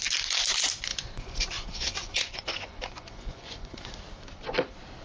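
Plastic seal on a sauce bottle's cap being torn and peeled off, a dense crinkling and tearing in the first second, then softer crackles and clicks, and one sharp click near the end.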